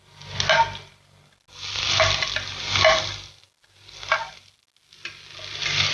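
A metal spatula stirring garlic and onion that sizzle in oil in a stainless steel pan. The sound comes in several short bursts of sizzle and scraping, with sharp clicks of the spatula against the pan, and silence between them.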